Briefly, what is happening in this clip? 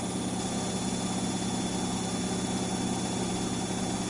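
Samsung Eco Bubble WF70F5E2W2X front-loading washing machine on its final spin, drum held at a steady 1200 rpm. It makes an even hum with a low whine that does not change in pitch.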